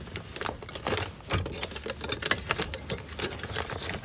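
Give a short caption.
Foil-faced duct insulation crinkling and rustling as it is handled and pressed around a duct, with irregular clicks and taps, a few of them sharper.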